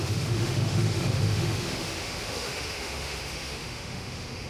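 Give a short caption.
Motorboat engine running at cruising speed with a steady hum, over the rush of water along the hull.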